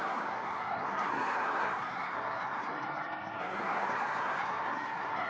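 Road traffic noise from cars driving along a multi-lane highway: a steady rush of tyre and engine noise that swells slightly as cars pass.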